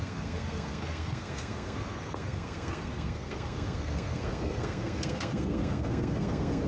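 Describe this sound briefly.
Steady rain hiss over a low rumble.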